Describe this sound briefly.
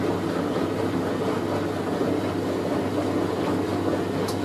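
Hoover A3060 front-loading washing machine on its spin cycle with a load of bedding, the drum turning at a steady speed with an even motor hum.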